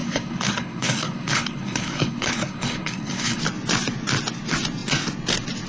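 A deck of tarot cards being shuffled by hand: an uneven run of soft, sharp card clicks, several a second.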